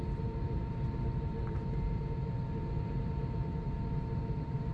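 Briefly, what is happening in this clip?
Steady cabin noise of a jet airliner taxiing after landing, heard from inside the cabin: a low engine rumble with a constant hum.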